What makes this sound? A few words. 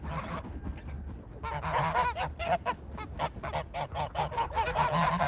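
goose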